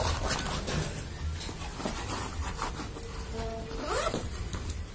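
Zipper of a nylon gun bag being pulled open by hand, faint, with a louder pull about four seconds in.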